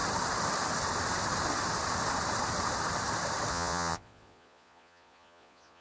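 Water rushing at a canal lock, a loud steady hiss that stops abruptly about three and a half seconds in, leaving a quiet outdoor background.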